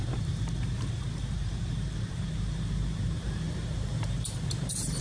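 A steady low motor-like drone throughout; near the end, a few short, high-pitched squeaks from the baby monkey.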